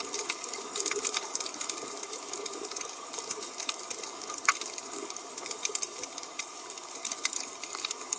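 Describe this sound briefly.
Underwater reef ambience: a steady hiss with dense, irregular crackling clicks.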